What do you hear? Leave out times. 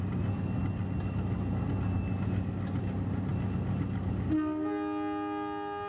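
CC 201 diesel locomotive passing close, its engine giving a steady low rumble with scattered clicks of wheels over rail joints.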